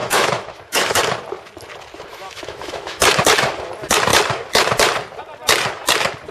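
Semi-automatic pistol fired rapidly during a practical shooting stage, mostly in quick pairs of shots, about a dozen in all. There is a pause of about a second and a half near a quarter of the way in before the shooting resumes.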